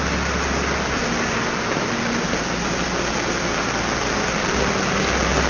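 Steady rushing noise of floodwater running across a flooded street, mixed with falling rain.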